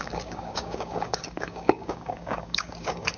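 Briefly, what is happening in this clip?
Close-miked chewing and biting of dumplings: wet smacking and soft crunches, with a few louder bites scattered through.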